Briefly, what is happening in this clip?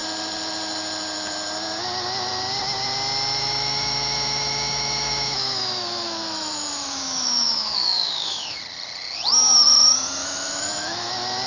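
Electric RC car's motor and gear drivetrain whining at speed.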